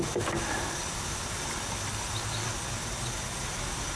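Three or four quick light clicks and knocks in the first half second, from hands handling A/C service-port caps and hose fittings under the hood. After that there is only a faint steady hum.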